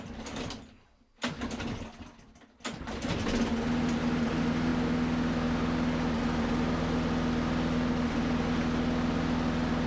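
Walk-behind lawnmower's petrol engine being pull-started: a few short bursts, then it catches about two and a half seconds in and runs steadily at an even speed. The engine has a slight miss, which the owner thinks is probably down to a dirty, worn spark plug.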